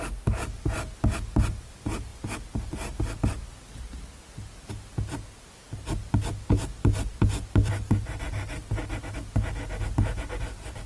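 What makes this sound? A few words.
colored pencil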